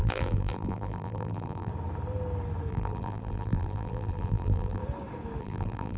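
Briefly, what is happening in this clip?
Electric desk fans running with a steady low whirr, one of them spinning a plastic propeller at speed.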